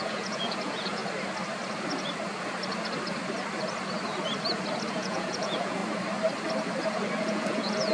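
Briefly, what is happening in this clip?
Outdoor ambience: many short, high chirps of small birds scattered throughout, over a steady low hum.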